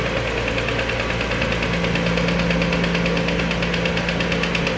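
Powered bead roller running forward at a slow steady speed, its motor humming with a rapid, even ticking as a sheet-steel panel feeds between the step dies to roll in a stiffening step.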